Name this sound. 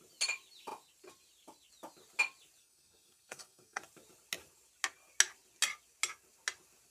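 boiling curry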